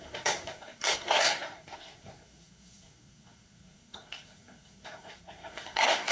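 Nerf blaster being handled: clicks and clacks in two clusters, the first about a second in and a louder one near the end, with quiet between.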